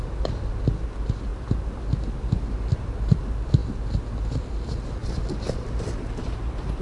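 Muffled hoofbeats of a grey Shire cross horse trotting on a soft sand arena surface, a steady rhythm of about two and a half beats a second, over a steady low rumble.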